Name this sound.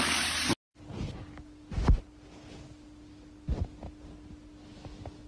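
dog splashing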